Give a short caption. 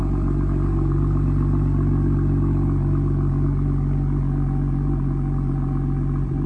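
BMW M2's turbocharged straight-six idling steadily, heard from behind the car at its quad exhaust tips.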